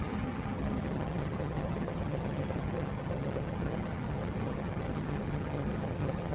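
John Deere S785i combine harvester running steadily while cutting wheat: a constant engine and machinery drone with faint steady tones over it.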